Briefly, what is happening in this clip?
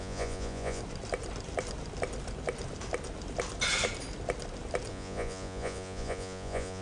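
Meccano model Stirling engine running steadily.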